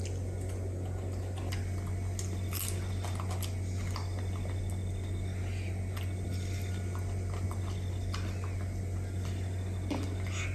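A steady low hum throughout, with scattered faint clicks and small rustling noises of a baby monkey handling and chewing a piece of cucumber inside a cardboard box.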